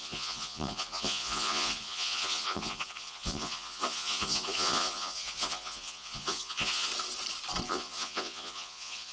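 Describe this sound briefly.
Hands scrubbing live eels with handfuls of green leaves in a stainless steel basin: wet rustling and squelching with irregular knocks and clinks against the metal bowl.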